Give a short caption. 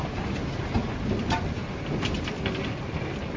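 Iron ore and rock clattering and trickling down through an opening in a barge's hold, over a steady low rumble, with a few sharp knocks as a steel bar prods the pile.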